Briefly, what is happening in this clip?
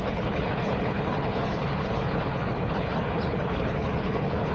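Steady road, tyre and engine noise heard from inside a moving car, a constant low rumble with no breaks.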